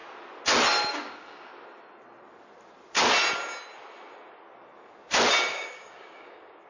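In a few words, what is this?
gunshot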